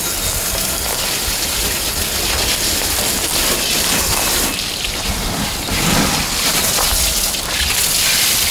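Garden hose spraying water onto a rototiller: a steady hiss of spray with water spattering off the metal, washing caked mud off it.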